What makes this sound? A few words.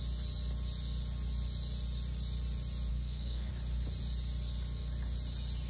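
insects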